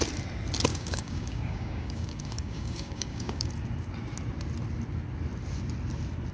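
A steady low outdoor rumble with scattered light ticks and taps, and the tail of a black cat's meow right at the start.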